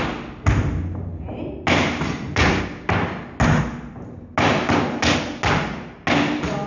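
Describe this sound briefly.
Tap shoes' metal taps striking a hard floor during a tap turn.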